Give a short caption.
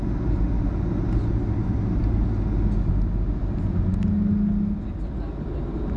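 Steady deep rumble of a Boeing 737-500's CFM56 jet engine and airframe, heard inside the cabin beside the engine.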